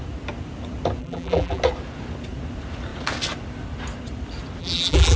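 Scattered light metal clicks as a fret file and tools touch the guitar's frets. About four and a half seconds in, a run of quick rubbing strokes starts as a homemade fret-smoothing tool is worked along the fret edges.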